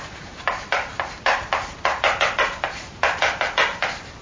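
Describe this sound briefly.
Chalk writing on a chalkboard: rapid clicking taps and short scratches of the chalk stick, coming in dense bursts of strokes with brief pauses between them.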